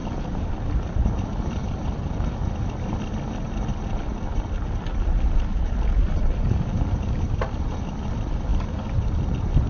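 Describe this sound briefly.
Steady low rumble of wind on the microphone and road noise from riding a bicycle along city streets.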